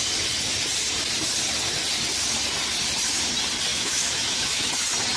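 Aerosol filling and crimping machine running: a steady hiss of compressed air over a continuous mechanical rattle of cans and moving parts.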